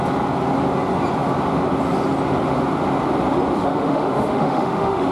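Electric commuter train running, a steady wheel-and-motor noise that holds an even level throughout.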